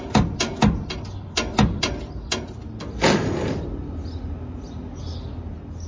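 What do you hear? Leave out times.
Socket wrench ratcheting in short irregular runs of sharp clicks, working loose a 9/16 condenser-fan-motor mounting bolt.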